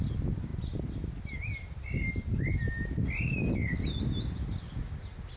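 A blackbird singing one fluting, warbled phrase that ends in a high squeaky twitter, over a low gusty rumble.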